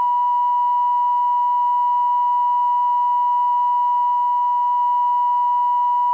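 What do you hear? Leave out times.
Steady line-up test tone, a single unwavering pitch that runs with colour bars as the audio reference for setting levels on a videotape.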